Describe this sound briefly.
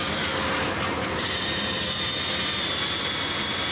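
Husqvarna T542i top-handle two-stroke chainsaw running at high revs while cutting into a poplar trunk, its pitch wavering under load.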